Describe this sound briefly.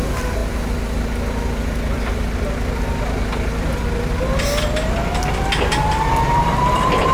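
Jungheinrich ETV 214 electric reach truck driving, its electric drive whining.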